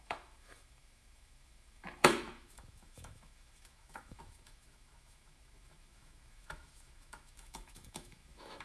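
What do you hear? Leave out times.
A Senegal parrot moving about on a hard tabletop and handling a small plastic pedal bin: scattered light taps and clicks, broken by a few short bursts of clattering and rustling.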